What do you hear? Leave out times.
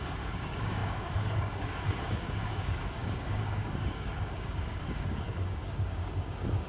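A river passenger boat's engine running steadily under way: a low, unevenly pulsing drone with a steady hiss over it.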